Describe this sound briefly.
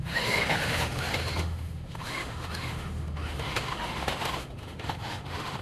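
4x4 RC rock crawler toy truck's electric motor and gearbox whining as it crawls over broken concrete and brick.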